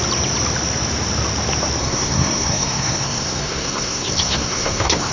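Steady high-pitched chorus of grasshoppers buzzing in the streamside grass, with a few faint ticks near the end.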